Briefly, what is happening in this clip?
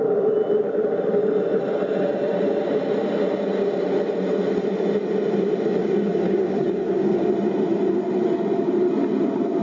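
A rocket motor firing, heard from a camera mounted on the rocket: the noise starts suddenly at ignition and liftoff, runs loud and steady through the climb.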